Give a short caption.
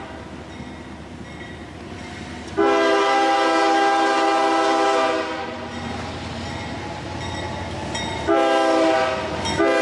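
A Nathan K5HL five-chime air horn on a CSX GE ES44DC locomotive sounds the grade-crossing signal: long, long, short, long.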